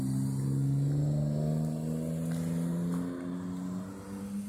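Engine of a road vehicle accelerating past close by: a loud low drone that holds for about three seconds, then changes pitch and fades.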